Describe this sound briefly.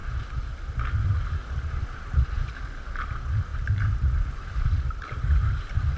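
Water lapping and splashing lightly around an inflatable sea canoe gliding through a sea cave, over a steady low rumble, with scattered small clicks and drips.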